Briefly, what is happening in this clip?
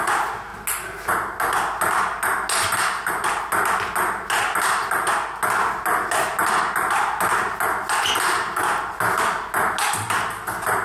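Table tennis ball in a fast practice rally.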